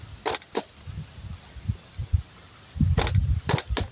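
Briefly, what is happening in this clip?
A cleaver chopping garlic and lemongrass on a round wooden log chopping block.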